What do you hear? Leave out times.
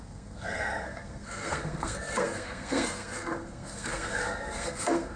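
Metal engine and mower parts being handled.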